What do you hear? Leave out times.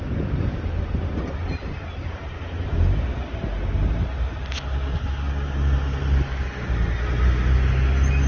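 Tank cars of a CSX freight train rolling past over the rails with a clickety-clack rumble and thin high-pitched squeals.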